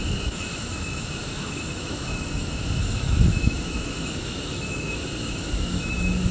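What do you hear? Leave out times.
Outdoor ambience: a low, uneven rumble under a steady, high-pitched insect drone.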